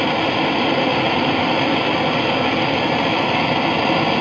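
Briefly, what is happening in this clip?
Handheld gas torch flame burning steadily with an even hiss as it heats freshly poured silver in a Delft clay mold.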